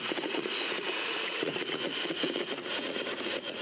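Electric hand mixer running steadily, its beaters whisking egg whites and sugar in a glass bowl: a steady motor whine with frequent small clicks.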